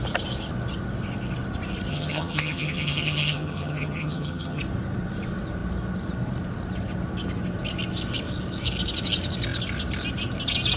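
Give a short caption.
Small birds chirping in quick trills again and again, over a steady low hum.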